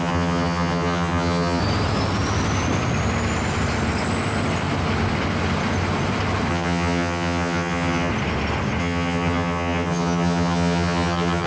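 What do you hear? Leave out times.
Heavy diesel construction machinery running steadily, with a thin high whine that rises and falls over the engine noise.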